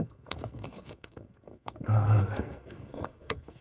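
Scattered light metallic clicks and scrapes as a mounting bolt is fitted by hand to a car's steering column bracket.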